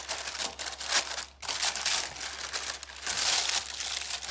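Baking parchment paper crinkling and rustling as hands press and fold it into a baking pan.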